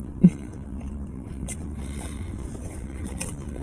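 A person chewing fried food quietly with soft mouth clicks over a low, steady hum. A short low thump about half a second in is the loudest sound.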